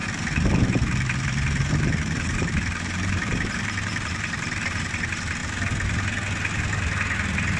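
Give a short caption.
Toyota 2C four-cylinder diesel engine idling steadily while its injection pump timing is being adjusted, with a few light knocks.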